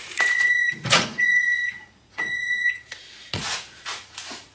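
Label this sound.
microwave oven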